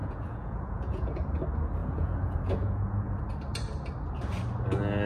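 A few sharp metallic clicks and creaks, spaced irregularly, as cotter pins are pushed into the ends of a CURT friction anti-sway bar at a trailer hitch, over a steady low hum.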